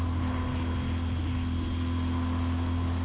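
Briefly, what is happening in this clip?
Outboard motor running at a steady speed as the boat moves across the lake, with a constant low drone and hum, and water and wind noise over it.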